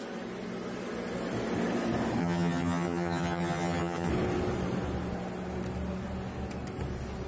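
Engine noise of a passing motor vehicle, swelling to a peak about two and a half seconds in and then fading.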